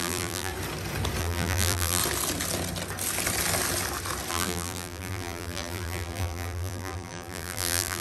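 Radial tyre shredder running: a steady low motor hum under a rushing, crackling noise from its rotating cutter shafts.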